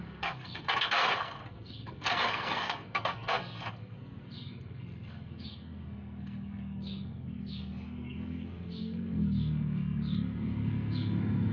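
Metal engine parts and tools clinking and clattering in a few quick bursts during the first four seconds. Behind them runs a steady engine hum that swells and rises in pitch near the end.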